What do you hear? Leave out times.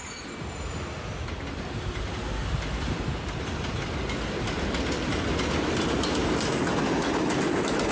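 New York City subway 6 train running past on the elevated line.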